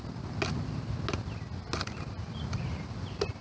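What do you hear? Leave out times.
Batoning.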